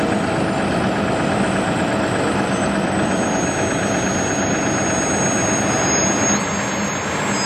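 Heavy diesel engines of a Mack dump truck and an asphalt paver running steadily at a loud, even level, with a steady low hum; the sound shifts slightly and drops a little about six and a half seconds in.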